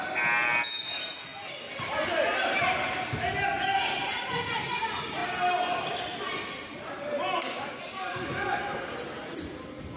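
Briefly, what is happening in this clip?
Echoing sounds of a basketball game on a hardwood gym floor: the ball bouncing repeatedly amid players' and spectators' voices.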